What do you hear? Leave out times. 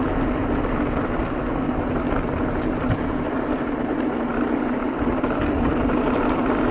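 Mountain bike running fast downhill on a concrete-paved trail: continuous tyre noise and wind buffeting the handlebar-mounted camera's microphone, with the frame and chain rattling over bumps.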